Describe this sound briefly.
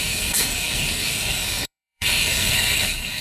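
Split firewood burning in the firebox of a wood stove.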